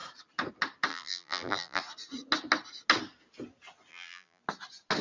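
Chalk writing on a blackboard: a quick irregular run of short taps and scratchy strokes as letters are written, with a brief pause about three and a half seconds in.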